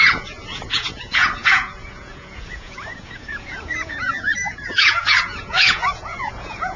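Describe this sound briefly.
Jack Russell Terrier puppies yapping in short, high-pitched bursts again and again.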